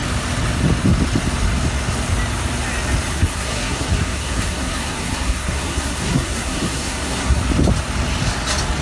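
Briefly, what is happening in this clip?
Fire truck diesel engines idling: a steady low rumble.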